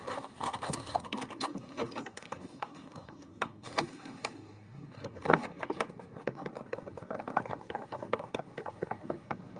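Hand tools working on a twin-tub washing machine's replacement gearbox as its bolts are tightened: a run of small metal clicks and scrapes that comes thicker in the second half, over a low steady hum.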